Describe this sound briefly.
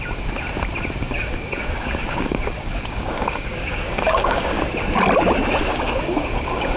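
Water sloshing and splashing close by, with irregular knocks and handling noise.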